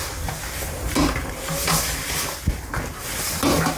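Dough being kneaded by hand in a stainless steel mixing bowl: soft pressing and scraping, with a few sharp knocks of the metal bowl, about one a second.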